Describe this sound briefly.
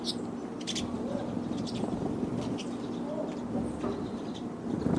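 Pine siskins feeding at very close range.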